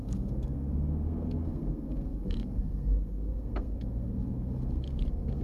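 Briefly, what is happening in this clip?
Car engine and road rumble heard from inside the cabin while driving slowly, with scattered small clicks and rattles.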